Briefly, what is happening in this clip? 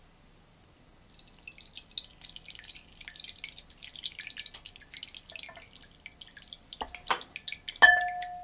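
Liquid mixture pouring through a small metal strainer into a ceramic bowl, dripping in many fine light ticks.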